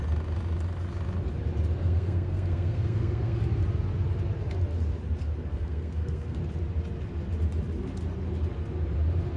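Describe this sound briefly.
Scania K230UB bus's five-cylinder diesel engine and ZF automatic gearbox heard from inside the saloon, a steady low rumble with a whine that rises and falls several times as the bus accelerates and changes gear.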